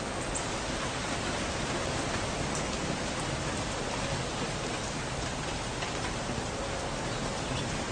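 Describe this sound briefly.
Steady, even outdoor hiss with no changes in level, with a few faint, very short high chirps from small birds scattered through it.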